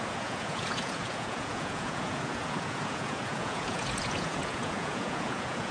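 Steady rush of flowing water at a hose-worked gold-mining pit, with a faint trickle about a second in and again about four seconds in as water runs off a shovel blade.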